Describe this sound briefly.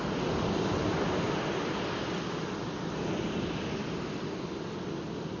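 Ocean surf breaking on a sandy beach: a steady wash of waves and foam that swells and eases gently.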